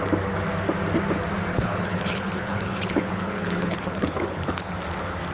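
Classic Mini race cars' engines running at a distance around the circuit, a steady drone that eases slightly toward the end, with scattered light ticks over it.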